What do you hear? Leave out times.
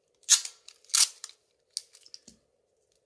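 Handling noises.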